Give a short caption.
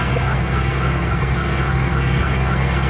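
Komatsu D20P mini crawler bulldozer working.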